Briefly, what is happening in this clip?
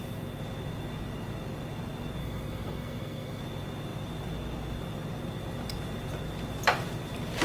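A steady low hum.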